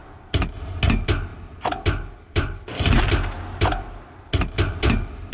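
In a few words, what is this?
clicks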